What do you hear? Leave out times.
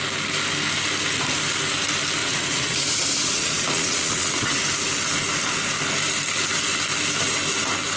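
Chopped mushrooms, onion and garlic sizzling steadily as they fry in oil in a nonstick pan. They are stirred with a silicone spatula, which knocks briefly against the pan a few times.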